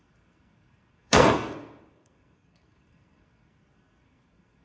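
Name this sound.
gunshot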